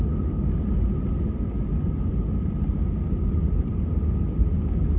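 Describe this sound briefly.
Airbus A320 cabin noise on the landing roll: a loud, steady rumble of the engines and the wheels on the runway as the airliner slows with its ground spoilers raised.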